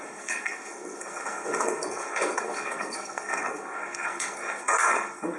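Classroom handling sounds: faint rustling and light knocks of things handled at the desks, with one sharper knock about four and a half seconds in.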